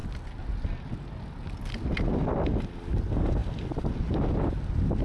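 Wind buffeting the microphone of a camera riding on a moving bicycle, in uneven gusts, over the rolling noise of tyres on a gravel path, with a sharp click about one and a half seconds in.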